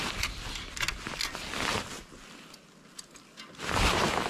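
Gusty wind buffeting the microphone, with a few sharp clicks in the first two seconds. The wind drops to a brief lull about halfway through, then surges again near the end.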